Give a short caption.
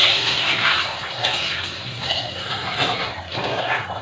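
Bucket bath: water scooped from a bucket with a plastic dipper and poured over the body, splashing onto a concrete floor.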